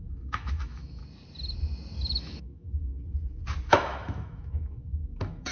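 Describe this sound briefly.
Knife chopping through apples onto a cutting board.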